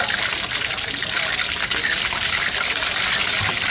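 Pieces of queenfish frying in hot oil in a steel wok: a steady sizzle with fine crackles, growing a little louder near the end.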